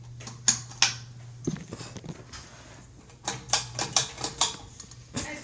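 Harbor Breeze Tilghman II 52-inch ceiling fan running with a steady low hum, with scattered sharp clicks and taps over it, several in quick succession in the second half.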